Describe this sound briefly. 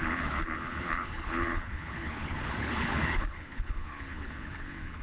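Kawasaki KX 250 motocross bike's engine ridden hard, its pitch sweeping up and down again and again with throttle and gear changes, with a few brief drops in the engine note. A steady wind rumble on the on-board microphone runs underneath.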